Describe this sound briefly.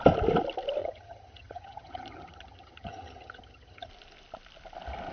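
Underwater sound picked up through a GoPro's waterproof housing while snorkelling: muffled sloshing and gurgling of water.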